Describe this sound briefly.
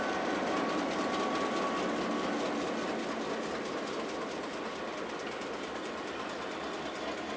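Australian National GM-class diesel-electric locomotives running steadily at idle.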